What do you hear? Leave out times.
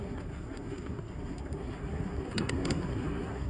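Mountain bike riding downhill on a dirt and leaf-covered trail: steady wind buffeting on the microphone over the rumble of the tyres on the ground. A few sharp clicks and knocks come from the bike over bumps.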